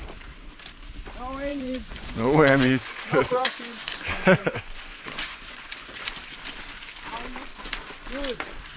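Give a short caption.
Mountain bike ridden down a rough dirt trail: tyres crackling over the ground.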